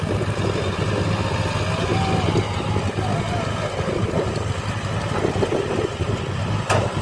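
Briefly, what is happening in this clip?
Diesel engines of a crawler bulldozer, a dump truck and a CAT 320 excavator running together as a steady low rumble.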